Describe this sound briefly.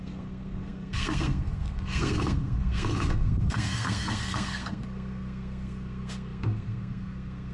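Power-tool work during wall framing.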